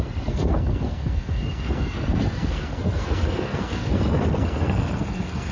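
Small propeller aircraft's engine running steadily, heard over heavy wind noise on the microphone.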